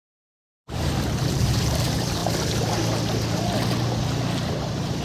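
Steady wash of heavy rain and water on a flooded street, starting suddenly about half a second in, with a low steady hum underneath.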